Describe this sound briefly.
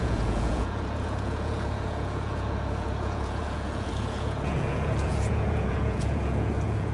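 Fishing boat's engine running as a steady low rumble, mixed with wind on the microphone and sea noise; the sound changes abruptly several times.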